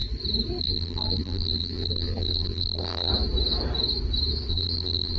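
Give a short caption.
Crickets chirping steadily at night, an even run of high-pitched pulses over a faint low hum.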